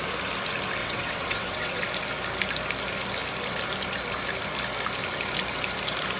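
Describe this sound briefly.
Water pouring steadily from the fill inlet of a Panda PAN56MGW2 portable washing machine into its tub onto wet laundry.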